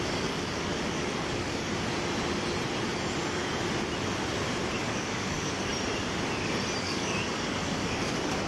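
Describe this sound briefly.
Loud, steady machinery noise of a glass bottle production line: an even din with no breaks, with a faint steady tone running through it.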